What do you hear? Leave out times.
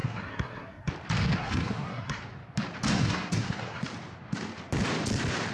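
A long, irregular string of explosive cutting charges going off as a field of guyed steel radio towers is felled.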